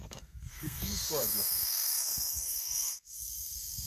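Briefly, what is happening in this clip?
A snake hissing in defence with its mouth gaping.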